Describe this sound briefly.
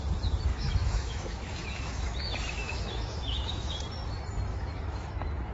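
Outdoor meadow ambience.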